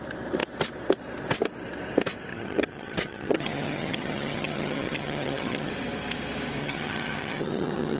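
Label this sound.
hammer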